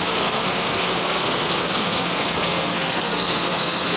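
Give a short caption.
Steady rain falling, an even hiss with occasional individual drop ticks.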